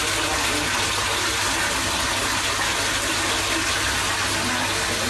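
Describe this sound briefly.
Fresh water pouring from a hose into a large aquarium, splashing steadily onto the water surface.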